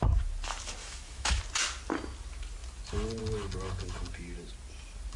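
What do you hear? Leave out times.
Footsteps and handling noise over a debris-strewn floor, with scattered clicks and knocks.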